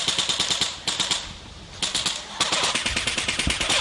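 Airsoft electric guns (AEGs) firing on full auto, a fast even rattle of shots. A burst runs for about a second and a half, a short burst comes about two seconds in, and a longer burst follows to near the end.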